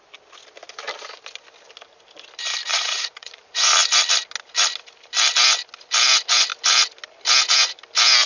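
Fabric rustling and rubbing as hands shift and smooth layers of canvas and lining with a zip on the sewing machine bed, in a series of short bursts starting about two and a half seconds in.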